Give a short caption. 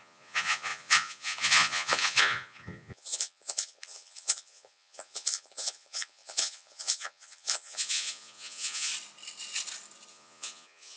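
Kitchen knife cutting a crisp apple into pieces on a wooden cutting board.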